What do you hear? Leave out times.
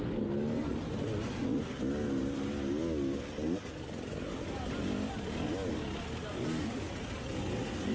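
Two-stroke enduro motorcycle engine under constant throttle work.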